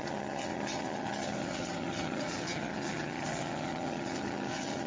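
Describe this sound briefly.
Backpack brush cutter's small engine running at cutting speed, steady, with occasional sharp clicks.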